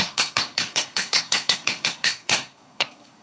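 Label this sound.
tile removal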